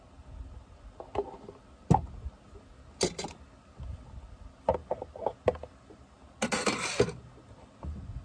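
Workshop tools and parts handled at a workbench: scattered sharp knocks and clinks, a quick run of clicks, and a longer rattling clatter about seven seconds in.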